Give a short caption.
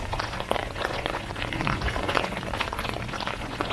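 Light rain falling, small drops tapping densely on an umbrella held overhead, with the walker's footsteps on the path.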